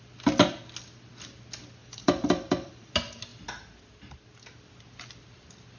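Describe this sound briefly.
Serving spoon and spatula knocking and scraping against an enamelled cast-iron pot and a metal loaf tin as a thick vegetable mixture is scooped out and spread, in scattered short taps and scrapes with quiet gaps between.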